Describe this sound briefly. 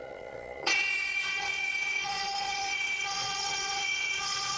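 CNC glass-engraving machine's drive motors whining in several steady tones at once, some tones cutting in and out as the machine moves.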